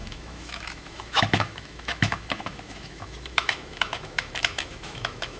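Small tactile push-button switches clicking under the orange 3D-printed button caps of a controller case, pressed one after another. A few scattered clicks come in the first half, then a quicker, irregular run of them from about three and a half seconds in.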